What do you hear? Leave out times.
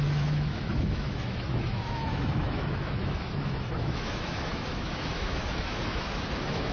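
Thunderstorm: steady heavy rain.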